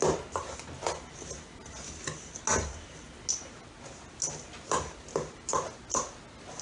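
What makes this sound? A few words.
mixing bowl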